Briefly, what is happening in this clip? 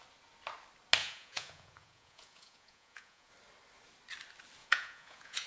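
Eggs being cracked one after another on the rim of a ceramic mixing bowl.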